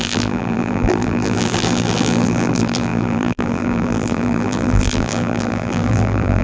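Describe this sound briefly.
Transfer tape and vinyl decal rustling and crinkling in the hands, with scattered short crackles as the tape is handled and pressed onto a ceramic mug.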